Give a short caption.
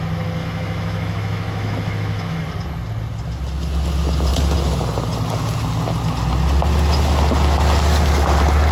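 Truck engine running, heard from inside the cab as a steady low hum.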